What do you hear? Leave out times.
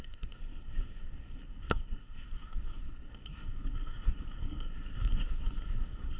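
Mountain bike riding fast down a bumpy dirt trail: wind buffeting the camera microphone over the rumble and rattle of the bike.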